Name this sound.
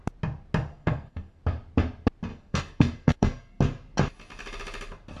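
impact driver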